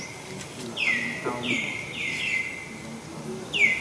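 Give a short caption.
A bird chirping: short calls that each fall in pitch, repeated in quick clusters of two or three.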